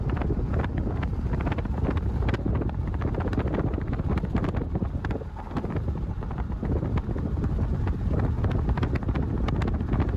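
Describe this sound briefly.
Freight train passing close by: tank cars and covered hopper cars rolling over the rails, wheels clicking over rail joints.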